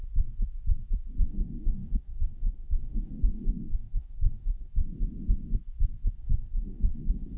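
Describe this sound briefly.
Fast, pounding human heartbeat after strenuous exercise, a rapid regular train of low thumps.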